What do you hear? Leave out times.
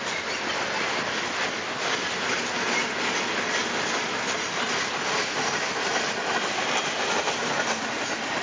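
Freight train of covered hopper cars rolling past close by.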